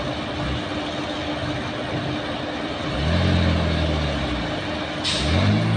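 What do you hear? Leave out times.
Caterpillar hydraulic excavator's diesel engine running with a steady hydraulic whine while digging and loading.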